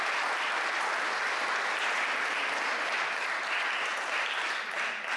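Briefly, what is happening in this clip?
Audience applauding steadily.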